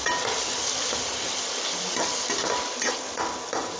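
Chopped tomato and onion masala sizzling in oil in a frying pan, with a flat spatula scraping and knocking against the pan a dozen or so times as the mixture is stirred.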